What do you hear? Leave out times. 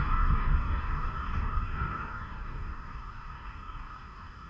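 Explosive demolition charges going off at the cooling towers in a sudden loud blast.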